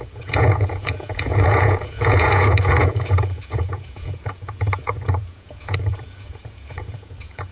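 Rubbing and scraping handling noise from a paintball marker and its mounted camera moving against rock, in three louder bursts over the first three seconds, over a low pulsing rumble with scattered sharp clicks.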